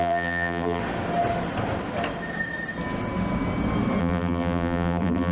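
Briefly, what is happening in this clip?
Alstom Citadis tram.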